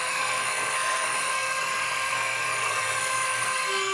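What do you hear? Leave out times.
Dremel rotary tool spinning up and grinding into a broken temperature sensor and snapped easy out in an engine's cylinder head.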